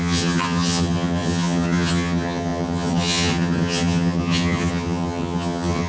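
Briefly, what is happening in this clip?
Fingers mashing and mixing rice on a steel plate, making wet squelching sounds, with scattered short clicks of fingers scraping the metal, and chewing. A steady low hum runs underneath.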